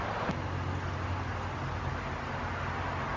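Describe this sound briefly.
A steady low hum over an even hiss.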